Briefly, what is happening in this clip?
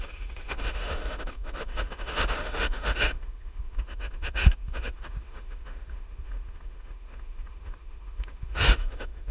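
Wind rumbling on the microphone.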